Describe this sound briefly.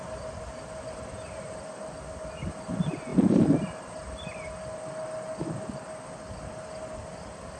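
Low rumble of a distant twin-engine jet airliner climbing out after takeoff, under a steady insect drone, with small birds chirping several times.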